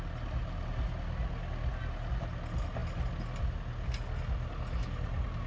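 Massey Ferguson tractor engine running steadily with a low pulsing rumble while pulling a plough through the furrow.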